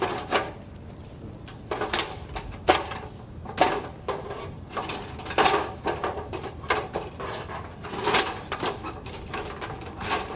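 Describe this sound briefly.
Someone climbing down an extension ladder, with irregular knocks and clatter of feet and hands on the rungs.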